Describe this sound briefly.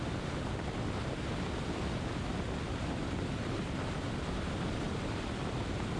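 Steady wind and tyre-on-road noise from a car driving along at speed, a constant low rumble with no separate engine note or other events standing out.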